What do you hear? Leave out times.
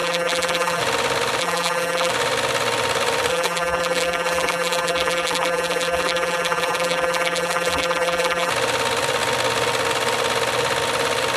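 Home-movie film projector running: a steady whirring clatter mixed with hiss and a constant whine that does not change.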